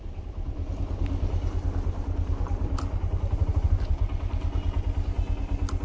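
A two-wheeler's small engine idling, with a steady, even low pulsing and a few faint clicks.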